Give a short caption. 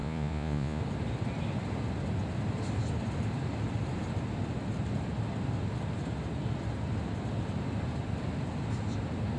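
Steady low rumble of a road vehicle driving at motorway speed, heard from inside the cabin: tyre and engine noise through the closed window.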